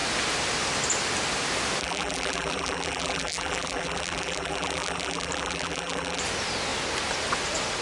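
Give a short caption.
Steady outdoor hiss, like light rain or distant running water, with a few faint short falling high chirps and a few sharp clicks.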